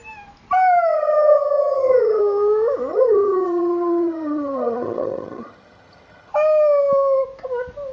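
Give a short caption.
Eight-week-old Alaskan malamute puppy howling: four howls, each falling in pitch.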